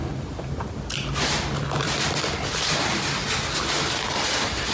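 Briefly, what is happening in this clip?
Close biting and chewing of a toasted Texas toast breakfast sandwich.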